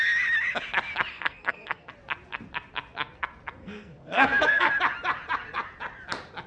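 A man laughing: a high opening, then a rapid run of short "ha"s that slowly dies away, and a second burst of laughter about four seconds in that tails off again.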